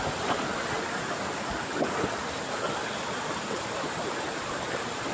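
Shallow rocky stream running steadily over stones, with two brief low thumps, one right at the start and one about one and a half seconds in.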